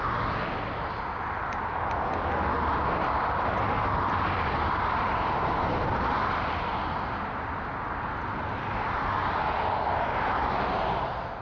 Newtimber, West Sussex, Royaume-Uni - BINAURAL Cycle track beside the Highway!
BINAURAL RECORDING (have to listen with headphones!!)
Cycling on a cycle track beside the highway!